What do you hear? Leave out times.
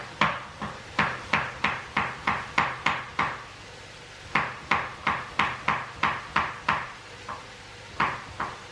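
Kitchen knife chopping carrot on a cutting board.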